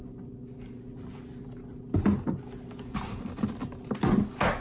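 Clicks, light clatter and two sharp knocks near the end as a hose clamp is loosened with a nutdriver and the discharge hose is worked off the plastic motor housing of a Suncast Aquawinder hose reel, over a steady low hum.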